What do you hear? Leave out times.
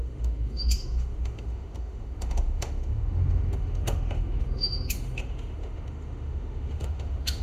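Small clicks and taps of tools and phone parts being handled on a work surface, over a low rumble of handling.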